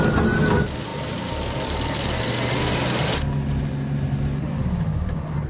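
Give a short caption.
Engines of tracked military vehicles running steadily.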